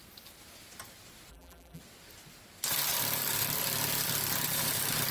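Milwaukee cordless impact driver starting about three seconds in and running steadily for about three seconds as it backs out a bolt on the snowblower's belt cover, then stopping near the end. A few small handling clicks come before it.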